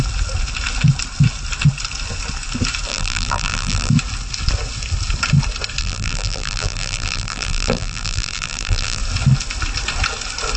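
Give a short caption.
Underwater ambience picked up by a diving camera: a steady low rumble and hiss of water.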